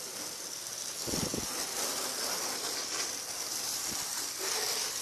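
Foam gun with its soap canister popped off spraying a strong jet of water onto a pickup truck's bed and body panels: a steady hiss and splatter of water on metal, rinsing off the soap.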